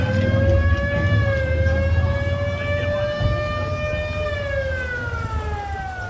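Police SUV siren sounding one slow wail: the pitch rises, holds for a few seconds, then falls away over the last couple of seconds, over a low rumble.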